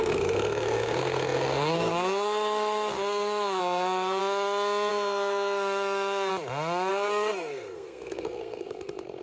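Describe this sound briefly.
Stihl gas chainsaw bucking a white oak log: it revs up and runs at a steady full throttle through a cut, drops back to a rough idle.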